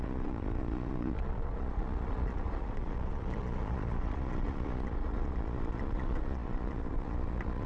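KTM RC390's single-cylinder engine running at a steady, gentle cruise, under heavy wind rumble on a helmet-mounted phone microphone. The engine note drops away about a second in and comes back about halfway through.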